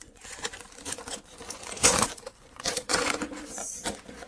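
Clear plastic blister packaging crinkling and clicking as it is handled and a figurine is pulled from its tray, with louder crackles about one and a half seconds in and again a second later.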